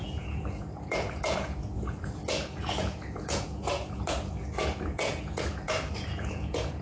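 Metal spoon clinking and scraping against a stainless steel bowl as wet cat food is spooned out, in irregular sharp clicks two or three a second.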